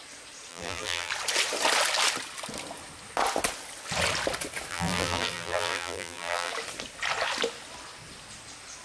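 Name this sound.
water splashing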